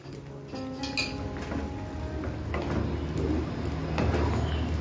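Wooden spatula stirring and scraping through a soupy mix in a nonstick wok, with a few sharp knocks against the pan, over a steady low hum.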